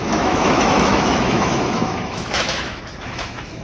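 A lasting scraping rumble at the lecture-hall blackboards for about two seconds that then fades, followed by a few brief scrapes.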